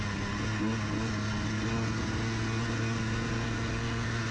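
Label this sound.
dirt bike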